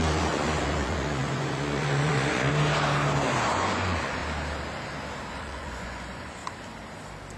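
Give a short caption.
A motor vehicle passing close by on the road.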